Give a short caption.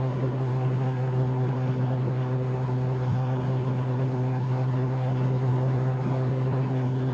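Jabiru SP500 light aircraft's engine and propeller droning steadily in cruise, heard inside the cabin.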